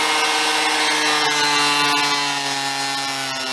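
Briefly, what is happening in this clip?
Ported Stihl MS460 Magnum two-stroke chainsaw with an expansion-chamber pipe, running on a chainsaw dyno.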